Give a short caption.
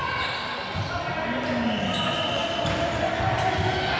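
Indoor volleyball play in a reverberant sports hall.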